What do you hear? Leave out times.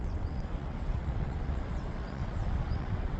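Uneven low rumble of an outdoor handheld microphone, with a few faint, short, high chirps of small birds scattered through.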